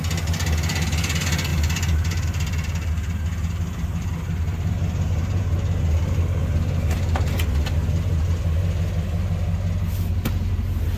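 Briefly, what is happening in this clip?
Engine of a square-body Chevrolet pickup idling steadily.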